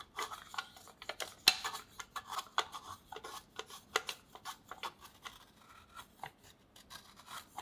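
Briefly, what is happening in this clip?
A block of chocolate scraped across a metal grater, a quick irregular run of rasping strokes with shavings dropping onto the chocolate fudge below.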